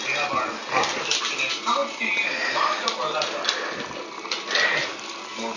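A dog whining and yipping excitedly while begging for a treat, with its claws clicking and scrabbling on the vinyl kitchen floor as it dances about.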